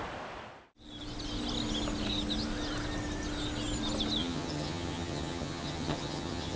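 A steady rushing noise cuts off about half a second in. After it, small birds twitter in a quick run of high chirps for about three seconds over a steady low hum and hiss.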